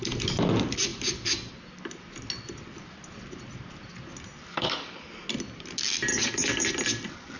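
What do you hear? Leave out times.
Ratchet wrench, socket and loose bolts knocking and clinking against metal in scattered, irregular clatters.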